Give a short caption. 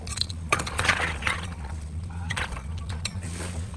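Snail shells clinking and knocking against a metal ladle and pan while a pan of snails in chili sauce boils, with bubbling and a steady low hum underneath.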